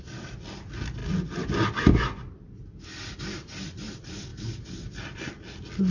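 A bread knife sawing back and forth through the crust of a freshly baked ciabatta loaf on a wooden board, a quick run of rasping strokes. There is a single knock about one and a half seconds in and a short pause just after, before the sawing starts again on the next slice.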